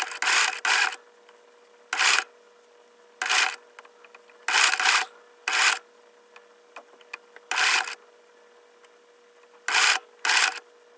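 Domestic sewing machine stitching through thick cotton mop strands in short start-stop runs, about nine brief bursts with pauses between as more strands are pushed under the foot.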